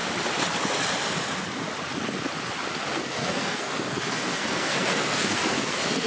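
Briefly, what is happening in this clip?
Wind buffeting the microphone over choppy sea water, a steady rushing noise that swells and eases.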